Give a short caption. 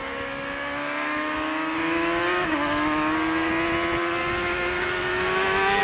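Kawasaki ZXR400's 400cc inline-four engine running at racing revs under the rider, its pitch climbing and falling through gear changes and corners.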